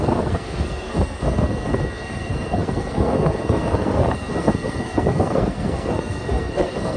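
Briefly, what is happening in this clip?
Jet airliner passing low overhead on approach, its engine whine falling steadily in pitch as it goes by. After a sudden cut, a twin-engine wide-body airliner landing, its jet engine noise rough and fluctuating.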